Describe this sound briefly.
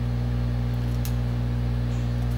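Steady low electrical hum, even and unchanging.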